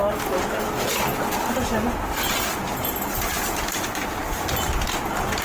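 Paper sheets being handled and spread out, with short crisp rustles and crinkles every second or so. A few faint low calls sound in the background.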